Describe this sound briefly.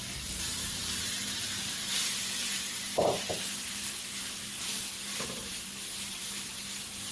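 Seasoned chicken pieces frying in hot coconut oil, a steady loud sizzle that starts suddenly as the first pieces hit the pan. A few brief knocks are heard as more pieces are laid in.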